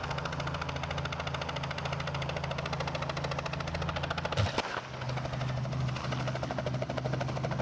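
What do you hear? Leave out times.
Small two-bladed helicopter running close by, its rotor and engine making a fast, even chopping.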